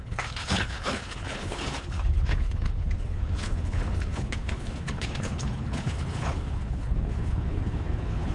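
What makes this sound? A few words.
footsteps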